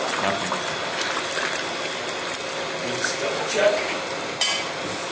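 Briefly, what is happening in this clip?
Quadro Ytron Jet Mixer running in a stainless steel tank, churning water and granulated sugar with a steady hum under the rush of liquid. A few knocks and clinks of a metal scoop against the tank.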